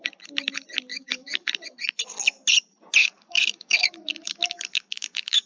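Swiftlet calls: a dense, rapid chatter of short clicks and twitters, with a few longer, lower notes underneath.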